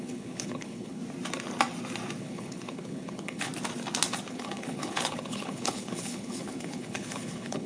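Crinkling and light clicks of a clear plastic sleeve and sticker sheet being handled, busiest about halfway through, over a low steady hum.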